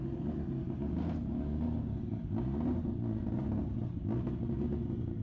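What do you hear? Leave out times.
Tuned first-generation Fiat Bravo's engine running through its exhaust, revved up and down over and over.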